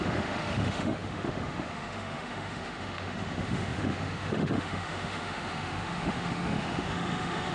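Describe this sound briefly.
Heavy trucks with trailers driving slowly past, their diesel engines running.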